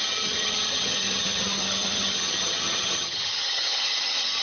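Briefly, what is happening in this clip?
Handheld electric tile cutter switched on and run through a large 2×4 ceramic tile: a loud, steady whining grind.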